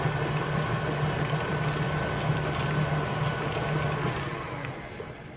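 KitchenAid stand mixer motor running steadily while creaming butter, a steady hum with a higher whine over it. It is switched off about four and a half seconds in and winds down.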